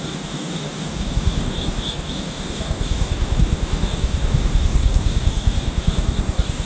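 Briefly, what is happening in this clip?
Insects trilling in the grass: a steady, fast, evenly pulsing high chirp.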